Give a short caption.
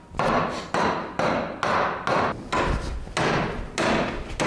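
A hand-held gas torch hissing steadily as it heats a metal part held in a bench vise.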